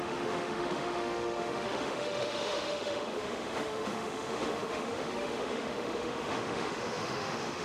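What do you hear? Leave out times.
JR 113 series electric train pulling out of the platform and running past, its traction motors humming with a pitch that slowly rises as it gathers speed, over the rattle of wheels on the rails.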